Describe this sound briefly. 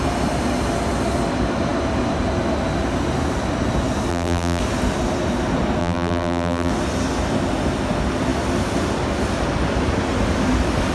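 Electric passenger train running.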